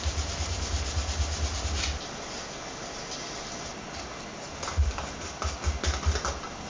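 Canvas cloth rubbed rapidly back and forth over the flesh side of a dyed leather disc, burnishing it after a coat of burnishing gum; the rubbing stops about two seconds in. Later come a few light knocks and clicks of plastic jars being handled on a stone board.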